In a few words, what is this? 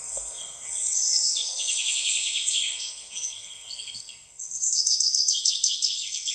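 birds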